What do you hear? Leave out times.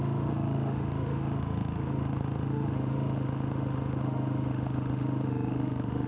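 2021 Husqvarna 701 Supermoto's single-cylinder engine running steadily under way through a Wings exhaust with a large dB killer.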